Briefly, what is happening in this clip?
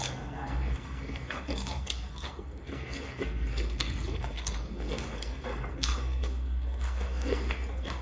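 Two people eating popcorn by the handful, crunching and chewing it in many short, irregular crisp crunches.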